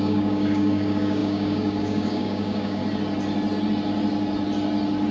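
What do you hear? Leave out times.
Horse solarium running overhead with a steady electrical hum and a fan-like hiss.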